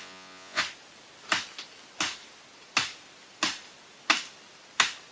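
A blade chopping into a tree branch: nine sharp, evenly spaced strokes, about three every two seconds.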